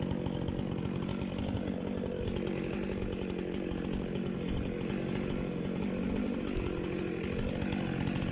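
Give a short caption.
Two-stroke chainsaw idling steadily after being revved down, its note wavering slightly.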